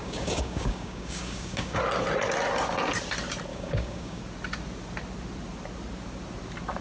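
G1 Optimus Prime toy truck handled in the hands: small clicks, taps and rustling of its parts as it is picked up and turned, busiest from about two to three and a half seconds in, with a sharp knock about four seconds in and only faint ticks after.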